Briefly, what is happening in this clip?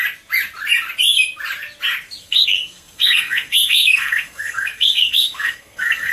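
Caged red-whiskered bulbul singing: a continuous run of quick, bright chirped and whistled phrases, with a few short pauses.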